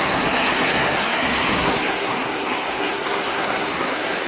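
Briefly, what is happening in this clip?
Swollen, muddy creek at high water, rushing steadily with an even wash of moving water.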